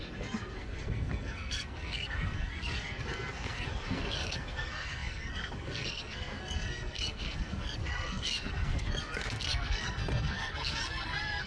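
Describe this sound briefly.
A flock of birds calling, many short overlapping calls running on without a break.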